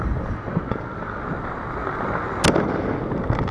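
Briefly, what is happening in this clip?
Aerial fireworks bursting in the distance.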